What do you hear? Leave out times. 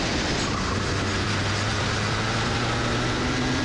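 Go-kart engine running at racing speed, its pitch climbing steadily along the straights and dropping back off-throttle for the corners, several times over, over a constant rush of wind and engine noise.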